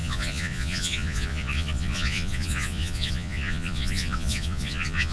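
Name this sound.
water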